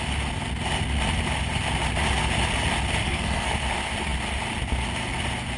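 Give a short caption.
Motorcycle cruising at a steady speed: the engine runs evenly under a constant rush of wind past the windshield and microphone.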